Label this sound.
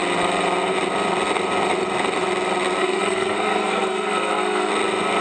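tricopter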